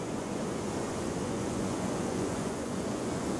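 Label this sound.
wind noise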